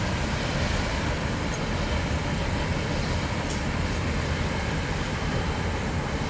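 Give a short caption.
KiwiRail diesel locomotive hauling a long container freight train past, its engine running under load and the wagons rumbling steadily along the track.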